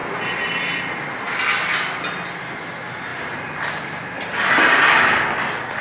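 Welded steel grill gate scraping on a concrete floor as it is shifted and lifted, in two noisy swells: one about two seconds in and a louder one near the end.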